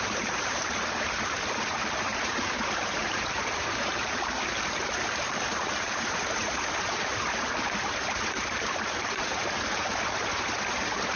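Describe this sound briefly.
Steady rushing of a flowing stream.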